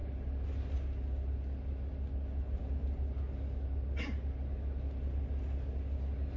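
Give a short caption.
Steady engine drone and road rumble heard from inside a moving bus.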